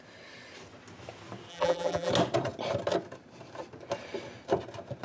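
A plastic network wall plate being handled and pressed into place against a wooden desk panel: a quick run of clicks and knocks starting about two seconds in.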